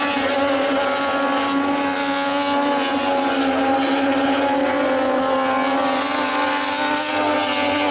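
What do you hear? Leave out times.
Several Moto2 racing motorcycles with Triumph 765 cc three-cylinder engines running at high revs, their notes overlapping as they pass through the corners.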